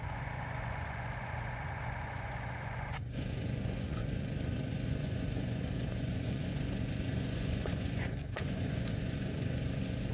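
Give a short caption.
A small engine runs steadily, driving the pump that feeds the root-injection hose.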